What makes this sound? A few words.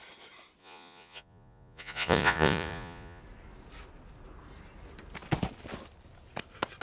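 gunshot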